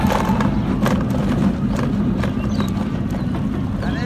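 Footsteps on a dirt road: a soft knock about every half second, over a steady low hum.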